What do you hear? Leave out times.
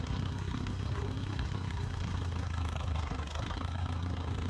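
Vintage farm tractor engine running steadily.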